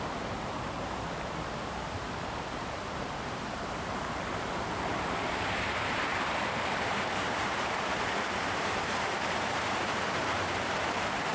吳江村, Fuli Township - Streams
Streams after heavy rain, Traffic Sound, Birdsong
Zoom H2n MS +XY
Hualien County, Taiwan, 7 September 2014